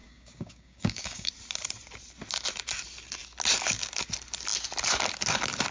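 Foil wrapper of a Topps Allen & Ginter baseball card pack being torn open and crinkled by hand. A sharp click comes just after the start, then scattered crackles build into dense tearing and crinkling over the second half.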